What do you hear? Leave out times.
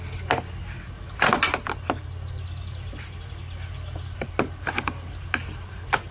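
Screwdriver prying at the plastic recoil cover of a Briggs and Stratton 550EX mower engine: sharp plastic clicks and snaps as the cover's locking tabs are worked loose.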